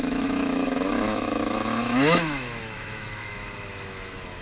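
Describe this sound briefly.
Dirt bike engine revving in repeated short bursts, the pitch rising and falling as the throttle is opened and closed over rough trail. Clatter and knocks from the bike bouncing over the ground come in between.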